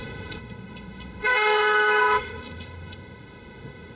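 Car horn giving one steady honk of about a second, starting about one and a half seconds in, sounded at a pedestrian in the car's path.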